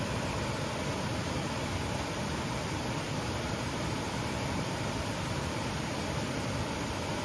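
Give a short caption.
Waterfall.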